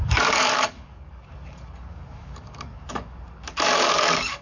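DeWalt 20V MAX cordless impact driver driving a screw through a wooden framing stud into a post, in two short bursts about three seconds apart.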